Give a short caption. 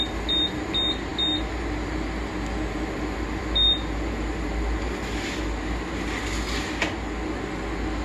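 Sunflame induction cooktop being switched on and set.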